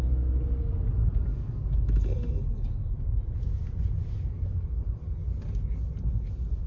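Car driving and turning, heard from inside the cabin: a steady low rumble of engine and tyres.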